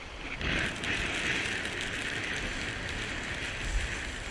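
Surf breaking on a steep shingle beach, the wash hissing steadily from about a second in, with a low wind rumble on the microphone.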